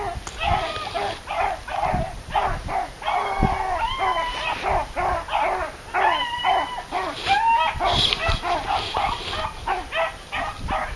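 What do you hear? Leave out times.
A pack of beagles baying in quick, overlapping calls, the sound of hounds giving tongue as they run a rabbit.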